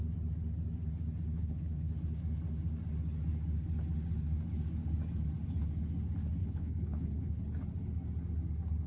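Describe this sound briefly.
Chevrolet Silverado pickup's engine idling steadily close by, a low even rumble.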